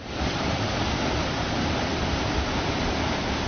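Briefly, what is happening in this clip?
Steady rushing of a waterfall and the stream below it.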